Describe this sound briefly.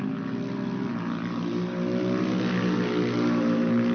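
Quadcopter drone's propellers buzzing in a steady multi-tone hum that shifts up and down in pitch as it manoeuvres.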